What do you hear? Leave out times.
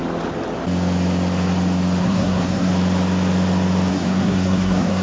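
Motorboat under way at speed: its engine drones over the rush of water and wake.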